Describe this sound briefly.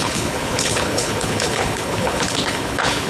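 Window tint film being pressed and smoothed over a wet windshield with a hand tool: irregular crinkles and taps of the plastic film with a short squeak.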